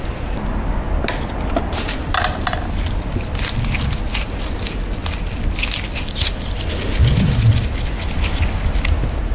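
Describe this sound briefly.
Gloved hands kneading and shaping soft wagashi dough: faint rubbing and rustling of the gloves, with scattered small clicks and a few sharper taps.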